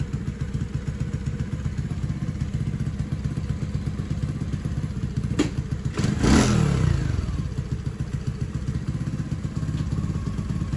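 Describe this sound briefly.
Lifan 125 single-cylinder four-stroke engine in a Honda CT70 minibike idling with an even beat.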